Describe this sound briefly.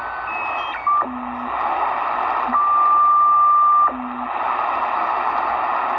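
Degen DE1103 shortwave receiver hissing with band static while being tuned across the 80-metre ham band in single-sideband mode. Steady whistles of carriers start and stop at different pitches as the frequency steps.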